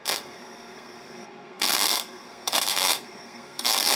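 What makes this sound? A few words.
welder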